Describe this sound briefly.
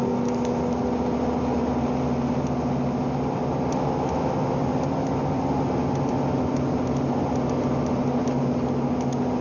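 Engine and drivetrain of a 2010 30-foot Gillig BRT transit bus running at road speed, heard from inside the cabin over steady road noise.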